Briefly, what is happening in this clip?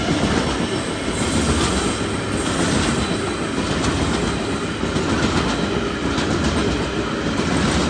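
Loaded-looking coal train of open hopper wagons rolling past close by, the wheels clicking over the rail joints in a steady clickety-clack behind a continuous rumble.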